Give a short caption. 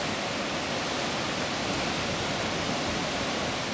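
Heavy ocean surf breaking and washing over jagged rocks.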